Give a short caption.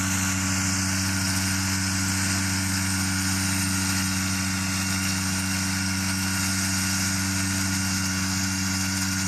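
Powered parachute trike's engine idling steadily with its pusher propeller turning.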